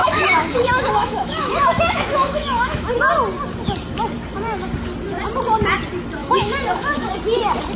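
Several children's voices talking and calling out over one another as they play, without a break.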